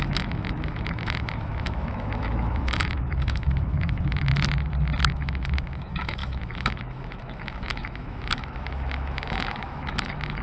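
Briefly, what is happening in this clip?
A small wheeled vehicle carrying the camera rolls along a paved sidewalk, rattling and clicking sharply many times over the pavement, over a low rumble of street traffic that swells and fades.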